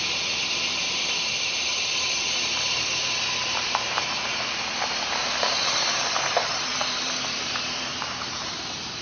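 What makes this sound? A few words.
rifle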